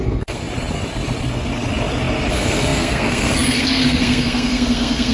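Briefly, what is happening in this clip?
Passenger buses driving past close by.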